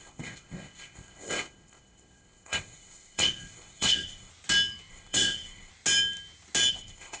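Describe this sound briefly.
Hand hammer striking a hot railroad spike on an anvil while forging an axe. There are a few light knocks first.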